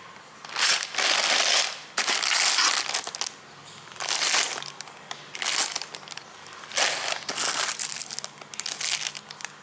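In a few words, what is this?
plastic bag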